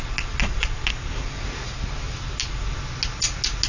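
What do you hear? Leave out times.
Cylindrical batteries tapped and clicked against each other close to a microphone.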